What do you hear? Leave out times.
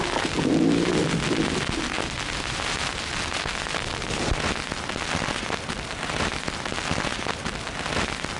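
Surface crackle of a 1970s cereal-box cardboard record under the stylus: a steady hiss with many irregular clicks and pops.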